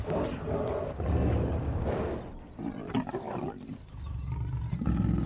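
A big cat growling and roaring in rough bouts, the last and loudest near the end.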